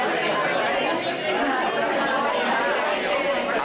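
Background chatter of many people talking at once, with no single clear voice.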